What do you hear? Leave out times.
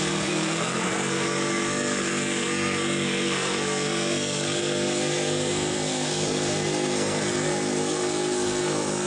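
Square-body Chevrolet 4x4 pickup's engine held at high revs under heavy load as it drags a weight-transfer pulling sled across dirt, a loud, steady drone.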